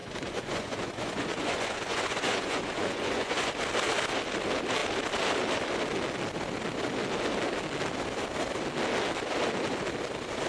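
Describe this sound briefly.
Wind rushing over the microphone as a BMW K-series touring motorcycle is ridden at road speed, with engine and road noise underneath.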